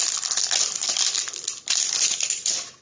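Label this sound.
plastic wrapper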